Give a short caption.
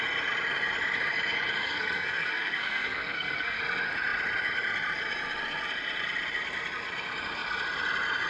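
HO-scale model train running, heard from a camera riding on it: a steady whine of motor and gearing with wheel-on-rail noise, its pitch drifting a little.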